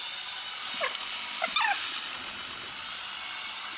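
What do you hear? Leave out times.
Roomba robot vacuum running in cleaning mode.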